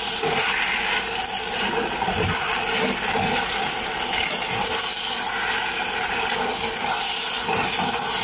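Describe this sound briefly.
Beef and vegetable stir-fry sizzling in its just-added sauce in a honeycomb-textured stainless frying pan, stirred and scraped with a spatula, with scattered knocks against the pan.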